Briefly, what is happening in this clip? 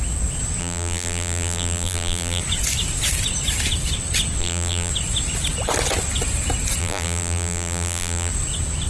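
Outdoor ambience: a steady low rumble, like wind on the microphone, with several short runs of faint, rapid, evenly spaced chirping and a few sharp clicks.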